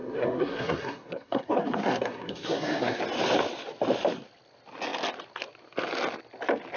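Gear being shifted around inside a canoe: scraping and sharp knocks of rods and paddle against the hull, with a plastic bag crinkling.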